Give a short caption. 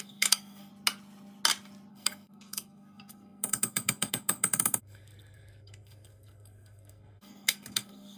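Metal potato masher knocking against a stainless steel saucepan while boiled potatoes are mashed: an irregular series of sharp clanks.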